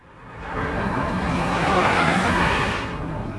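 A car passing by on the road: its noise swells to a peak and fades away over about three seconds.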